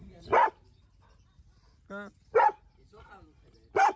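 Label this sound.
dog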